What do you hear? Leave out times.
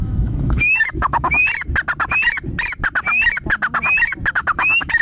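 Grey francolin (teetar) giving its loud territorial call.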